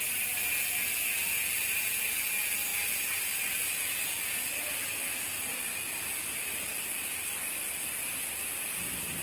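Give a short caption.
Koozer XM490 rear hub's freehub pawls buzzing loudly as the rear wheel freewheels, the clicks slowing steadily as the wheel coasts down; the hub has been modified for a louder, wasp-like buzz.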